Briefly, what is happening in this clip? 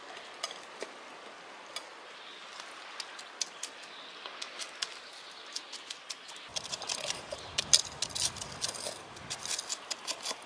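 Irregular sharp clicks and scrapes of a knife blade working lumps of hardened pine resin off a pine trunk's bark and into a metal pot.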